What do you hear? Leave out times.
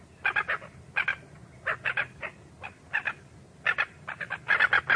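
Gull calling over and over: a long series of short calls, often in quick pairs and runs.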